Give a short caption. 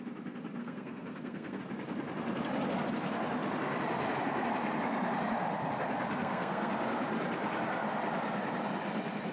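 Steam-hauled trains running past on the rails, wheels clattering over the rail joints. The sound swells and fades as the trains pass.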